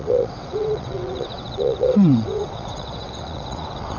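A dove cooing in a repeated rhythmic phrase: two short notes, then longer, lower, even notes, over and over. About two seconds in, a single short, louder sound falls in pitch.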